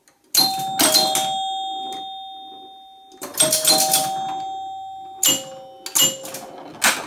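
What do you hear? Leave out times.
Score chimes (bells) of a 1978 Gottlieb Sinbad electromechanical pinball machine ringing during play, together with its mechanical clacks.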